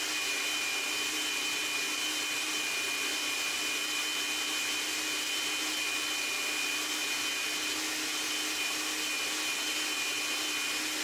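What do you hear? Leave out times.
A few knocks and clicks.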